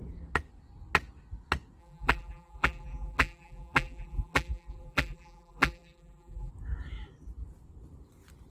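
A wooden stake being driven into the ground with about ten sharp, evenly spaced blows, a little under two a second, stopping about five and a half seconds in.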